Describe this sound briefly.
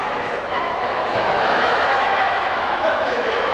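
Crowd of many voices talking and shouting together, with no single clear speaker.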